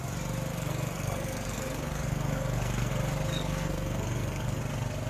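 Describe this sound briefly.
Small motor scooter engine running as it rides past close by.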